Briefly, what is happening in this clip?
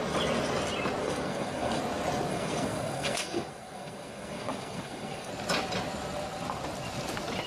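Homemade electric lawn tractor ramming and pushing a pile of wooden boards.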